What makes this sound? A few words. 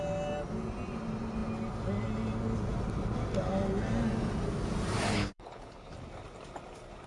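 engine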